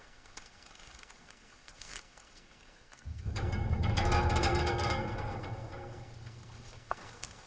Povoa Das Leiras, Portugal, goat banging on a metal door - PovoaDasLeirasGoatDoor
Povoa Das Leiras, stable with a metal door and a goat behind, world listening day, recorded together with Ginte Zulyte.
18 July 2012